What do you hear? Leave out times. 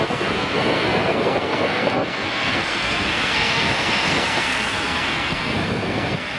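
Embraer regional jet's turbofan engines running at taxi power as the jet rolls past.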